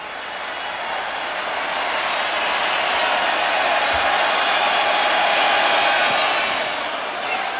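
Stadium crowd noise swelling into a cheer during a field goal attempt that goes through, peaking about five and a half seconds in and easing off near the end.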